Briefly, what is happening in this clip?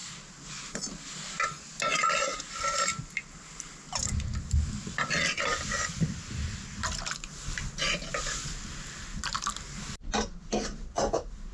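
Spoons clinking and scraping against pots and plates, in irregular bursts of clatter with short ringing notes.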